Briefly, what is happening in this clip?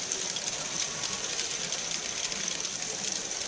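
Many motorised LEGO Great Ball Contraption modules running at once: a steady, dense clatter of small plastic balls rattling through lifts, conveyors and chutes, with the fine ticking of LEGO gears and mechanisms.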